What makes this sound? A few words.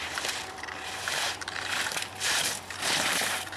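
skis on snow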